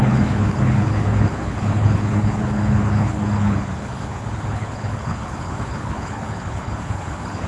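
Crickets chirping faintly in a regular high pulse, a few chirps a second. A low, steady hum from a distant engine fades out about halfway through.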